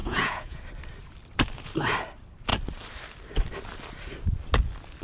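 Pickaxe striking into the ground: several sharp hits about a second apart, with scraping and rustling of loose soil between the strikes.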